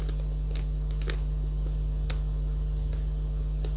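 Steady low hum under a few faint, scattered light clicks and crinkles from sealed plastic bags of model-kit runners being handled.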